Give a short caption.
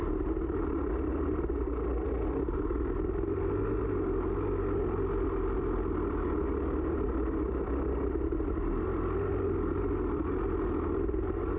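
Off-road racing motorcycle engine running under load.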